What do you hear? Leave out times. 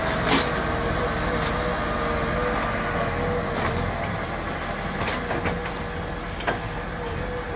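Borewell drilling rig's engine running steadily while the lattice mast is raised upright.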